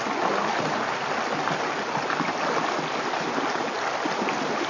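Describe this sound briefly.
A shallow fork of the Gila River running over rocks: a steady rush of water.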